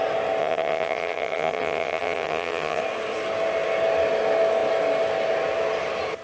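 Lionel O-gauge model trains running on the layout: a steady mechanical hum with a whir over it, cut off suddenly near the end.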